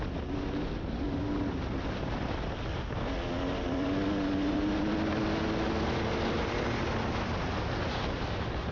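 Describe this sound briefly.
Dirt bike engine running as the bike rides along a trail, its pitch climbing several times as it accelerates, under heavy wind buffeting on a helmet-mounted microphone.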